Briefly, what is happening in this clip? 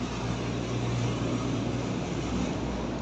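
Steady low hum of basement ventilation machinery, with an even rushing of air over it.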